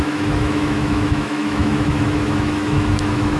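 Steady mechanical hum like a running fan, with an uneven low rumble beneath it and a faint short high tick near the end.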